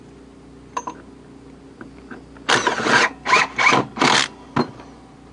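Cordless drill-driver run in four short bursts, driving a screw back into a small fan's mounting, with a click after the last burst.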